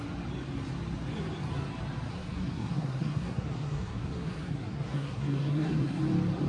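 Steady low rumble and hum of a vehicle, growing louder about five and a half seconds in.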